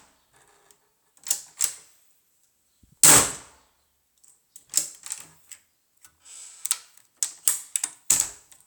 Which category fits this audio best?
Sound effects > Objects / House appliances